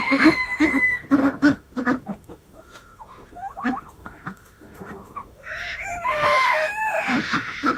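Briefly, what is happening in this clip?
Backyard chickens clucking.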